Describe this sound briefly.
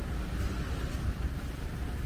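Steady low rumble of an outdoor street ambience: road traffic mixed with wind on the microphone.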